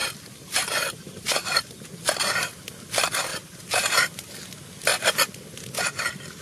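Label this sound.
cleaver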